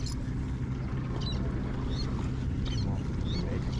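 Boat motor running with a steady low hum, with a few faint, short high chirps scattered through it.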